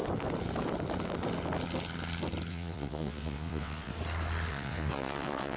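Light aircraft's piston engine and propeller running with a steady low hum. Near the end, gusts of wind buffet the microphone.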